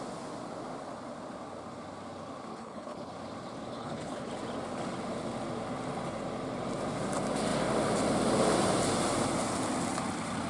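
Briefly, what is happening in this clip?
GAZ Sobol 4x4 van driving through muddy puddles.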